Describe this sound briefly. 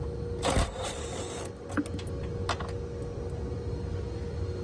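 Scattered clicks and knocks of hand tools and metal parts being worked on.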